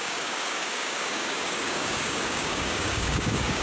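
Strong wind blowing as a steady rushing hiss, with gusts buffeting the microphone as low rumbles near the end.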